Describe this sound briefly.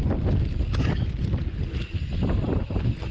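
Wind buffeting the microphone over the steady rumble of mountain-bike tyres rolling down a dirt trail, with rapid rattles and clicks from the bike as it rides over bumps.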